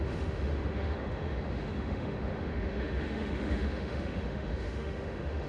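Freight train cars rolling past: a steady rumble of steel wheels on the rails, mixed boxcars, covered hoppers and tank cars.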